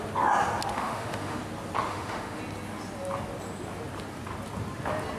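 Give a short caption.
Hoofbeats of a grey gelding cantering on the sand footing of an indoor arena.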